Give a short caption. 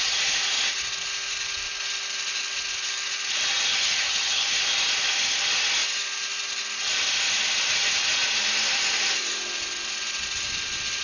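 Belt grinder running, with a steel axe head ground against the belt in passes, so the grinding hiss swells and eases over a steady motor hum.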